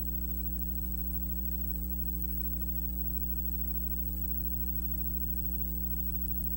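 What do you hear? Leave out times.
Steady electrical mains hum with its overtones and a faint high whine, unchanging throughout; no other sound.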